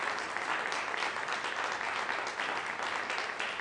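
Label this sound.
audience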